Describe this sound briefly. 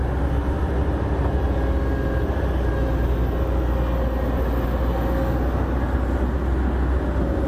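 Kobelco SK200 crawler excavator's diesel engine running steadily under load, with a droning pitched tone from the machine that shifts slightly in pitch as it digs and loads soil.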